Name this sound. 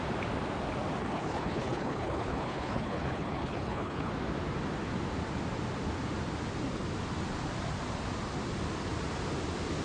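waterfall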